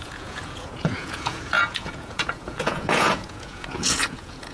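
Close-up eating sounds as a mutton chop is bitten and sucked off the bone: wet mouth clicks and smacks, with a sharp clink a little under two seconds in and two louder breathy sucks around three and four seconds in.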